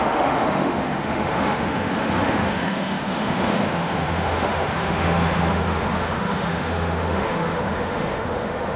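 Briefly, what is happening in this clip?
A CrossCountry Voyager diesel multiple unit passes close by, its underfloor diesel engines droning and its wheels rumbling on the rails.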